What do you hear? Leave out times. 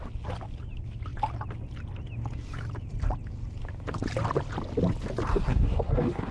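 Paddling a 10-foot Pelican kayak.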